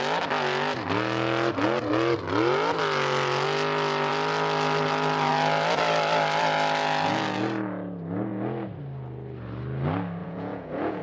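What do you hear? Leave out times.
Desert off-road racing Trophy Trucks and a Class 1 buggy running hard through dirt turns, their engines revving up and down with throttle lifts and gear changes so the pitch swings constantly.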